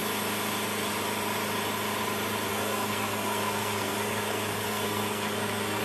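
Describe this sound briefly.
Wood-Mizer portable band sawmill running steadily, its engine and band blade sawing through a cherry log.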